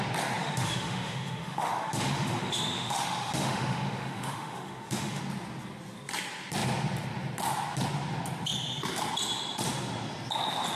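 One-wall handball rally: the ball is struck by hand and slaps off the wall and floor in sharp, echoing smacks about once a second. Sports shoes squeak briefly on the hall floor several times, mostly in the second half.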